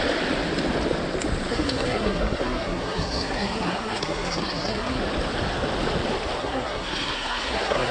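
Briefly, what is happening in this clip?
Strong gusting wind buffeting the microphone, with waves washing against the shore.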